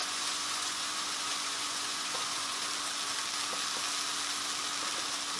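Chopped onions frying in oil in a pan, a steady sizzle.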